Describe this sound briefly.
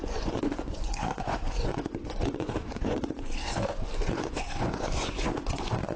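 Close-miked crunching of freezer frost being bitten and chewed, a dense run of crisp crunches, with a metal spoon scraping through the frost in a bowl.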